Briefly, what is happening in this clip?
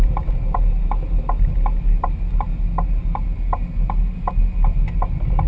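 Road and engine rumble inside a Ford Windstar minivan's cabin.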